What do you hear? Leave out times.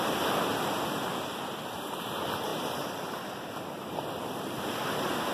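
Ocean surf breaking and washing up a sandy beach.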